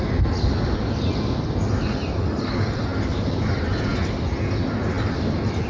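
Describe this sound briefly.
Outdoor ambience of small birds chirping faintly over a steady low rumble.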